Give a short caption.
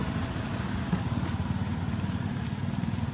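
A motor vehicle's engine running steadily with a low, evenly pulsing rumble.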